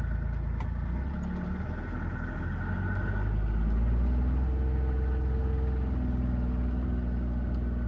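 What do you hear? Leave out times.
Car engine running steadily, its pitch shifting a little as it goes.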